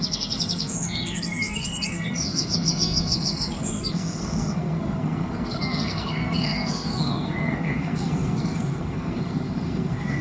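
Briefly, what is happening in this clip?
Songbirds singing and chirping over a low, steady background hum.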